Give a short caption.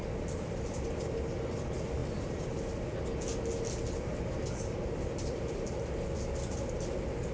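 A high-speed train running at speed, heard from inside the passenger cabin: a steady rumble with a constant hum.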